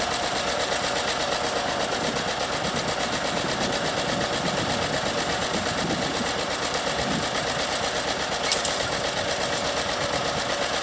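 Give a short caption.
John Deere two-cylinder tractor engine idling steadily with the tractor standing still.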